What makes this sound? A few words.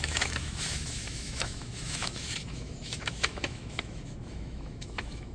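footsteps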